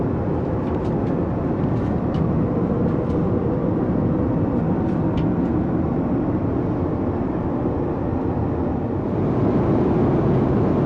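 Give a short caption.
Steady rushing cabin noise of an Airbus A330-300 airliner, its Rolls-Royce Trent 700 engines and airflow blending into one even roar.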